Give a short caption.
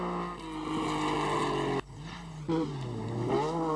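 Rally car engines revving hard on gravel stages, the pitch climbing and dropping again and again through the gears.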